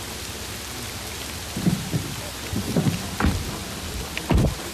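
Steady rain falling in the woods, with a few short, dull low thumps over its last three seconds, the loudest one near the end.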